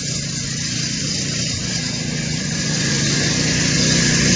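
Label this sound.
minibike engine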